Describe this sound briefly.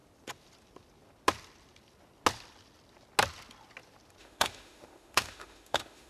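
Small axe chopping branches off a dead fallen tree.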